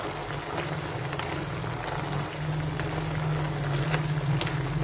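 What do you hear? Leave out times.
Chicken adobo and potatoes simmering in their soy-vinegar sauce in a frying pan, a steady bubbling sizzle, while a spatula stirs them with a few sharp clicks against the pan.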